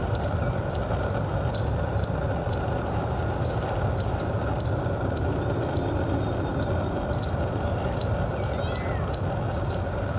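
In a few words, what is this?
bird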